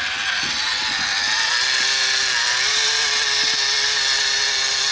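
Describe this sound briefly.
Electric motor and gearbox of a WPL B36 Ural 4320 6x6 RC truck whining as it drives, the pitch wavering up and down with the throttle.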